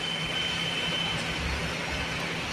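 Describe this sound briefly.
Steady mechanical hum: a constant low drone with a faint high whine above it, unchanging throughout.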